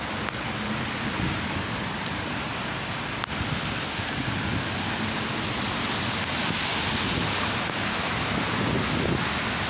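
Heavy rain on a wet street, a steady rushing hiss, with wind buffeting the phone's microphone.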